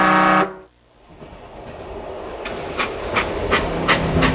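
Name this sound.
steam locomotive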